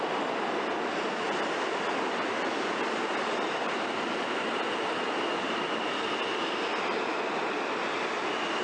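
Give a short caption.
New York City subway train running on the track: a steady, loud rush of wheel and rail noise.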